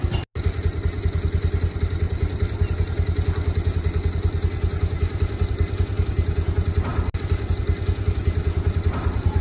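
A small engine idling steadily with a fast, even pulse. The sound cuts out for an instant near the start.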